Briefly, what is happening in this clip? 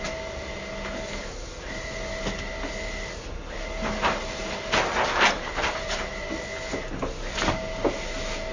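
Wide-format inkjet printer running.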